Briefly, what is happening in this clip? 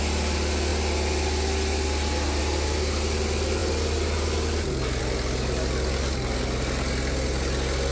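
Tractor diesel engines running loud and steady.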